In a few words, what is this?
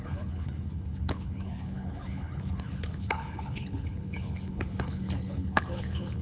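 pickleball paddle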